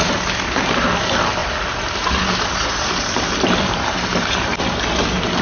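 Wooden spatula stirring thick yam porridge in an aluminium pot as it simmers on the stove: a steady wet bubbling with a couple of soft knocks of the spatula against the pot.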